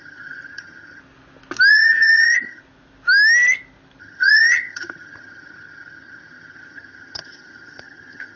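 A person whistles three rising notes, the first the longest, into the microphone of a Ranger AR-3500 transceiver, driving the sideband transmitter into a dummy load for a power-output test. Under the whistles there is a faint steady hum.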